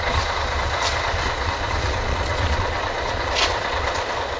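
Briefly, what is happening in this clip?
Steady low rumble of a large vehicle engine running.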